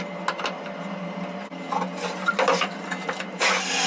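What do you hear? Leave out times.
Pine table parts and hardware being handled and fitted together on a workbench: many scattered sharp clicks and knocks of wood on wood.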